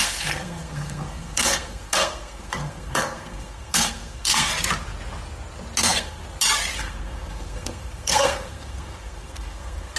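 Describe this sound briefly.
Metal spatula scraping and knocking against a steel wok as okra and beef are stir-fried, over a steady sizzle.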